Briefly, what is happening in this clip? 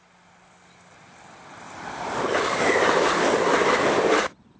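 A train approaching, its rushing noise building steadily to a loud pass with a wavering high squeal on top.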